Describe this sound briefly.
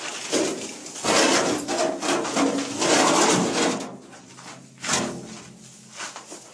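Close-range rifle fire echoing in a concrete room.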